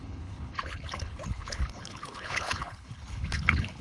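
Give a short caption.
Shallow water splashing and sloshing in irregular bursts as a person wades and grabs fish by hand, with a low rumble coming and going.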